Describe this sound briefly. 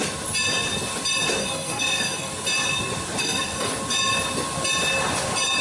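Passenger train pulled by a steam locomotive running along the track, heard from on board.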